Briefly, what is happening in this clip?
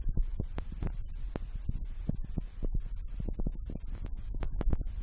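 Handling noise from a hand-held camera or phone being moved: a low rumble with many irregular clicks and knocks.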